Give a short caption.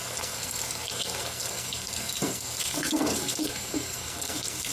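Water running from an outdoor tap and splashing onto a concrete floor and into a bamboo basket of freshly picked greens as they are rinsed.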